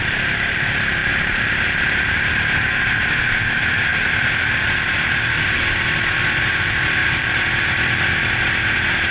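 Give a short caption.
Racing kart engine running hard at speed, its pitch rising and falling with the revs through corners and straights.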